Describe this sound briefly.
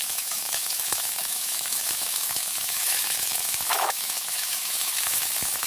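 Sliced onion sizzling in hot oil in a nonstick wok, stirred with a spatula.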